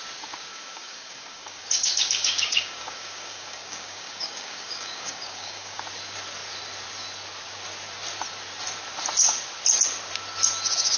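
High, thin calls of small woodland birds in a mixed flock: a fast trill about one and a half seconds in, scattered single chips, then a busier run of calls with another short trill near the end.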